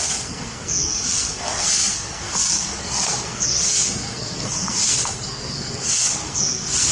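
Repeated high-pitched bird chirps in a steady rhythm, about two a second, with short sharp notes in between.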